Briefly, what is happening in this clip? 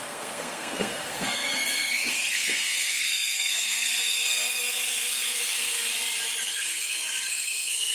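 Intercity Notte passenger coaches rolling past: a steady rumble with repeated clatter of wheels over the rail joints.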